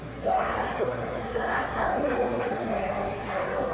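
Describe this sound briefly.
Figure skate blades scraping and carving on rink ice during a single flip jump attempt.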